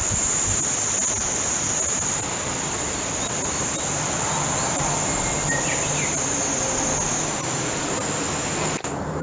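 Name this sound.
cicadas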